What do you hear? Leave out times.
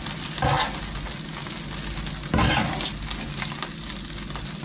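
Thai fish cakes sizzling as they shallow-fry in a non-stick frying pan.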